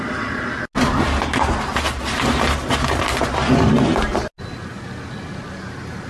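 Brown paper mailer being handled and opened by hand, crinkling and crackling in a dense run of sharp rustles. It starts about half a second in, lasts about three and a half seconds and cuts off abruptly.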